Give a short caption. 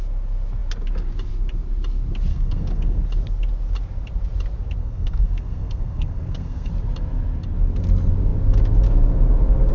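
BMW 535i's turbocharged straight-six running at idle.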